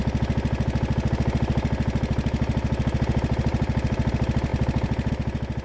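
Briggs & Stratton engine of a Craftsman LT1000 lawn tractor idling steadily at its lowest throttle setting, about 1600 rpm, with an even rapid pulse of firing strokes. The idle is set as low as it will run without stalling, on a newly fitted carburettor.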